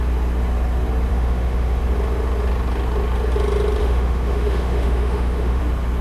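Steady low hum of background noise picked up by an open microphone, with no distinct events.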